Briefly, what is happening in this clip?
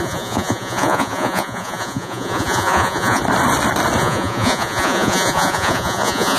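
Nylon backpack being handled: the fabric rustles and crinkles.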